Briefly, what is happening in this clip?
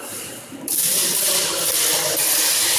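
Cut-and-thrust swords clashing in a fencing exchange.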